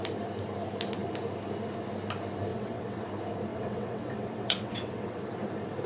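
A metal spatula tapping and scraping on a tawa while ghee is spread over a cooking paratha: a few scattered light clicks and one sharper tap about four and a half seconds in, over a faint steady hum.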